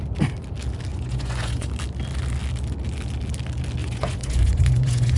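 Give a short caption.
Small plastic hardware bag crinkling and rustling as hands work at it, with scattered crackles.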